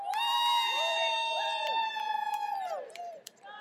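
Arena crowd cheering and yelling for the winner of a wrestling match, several voices holding long shouts over one another, with scattered claps. The cheering peaks early and fades a little near the end.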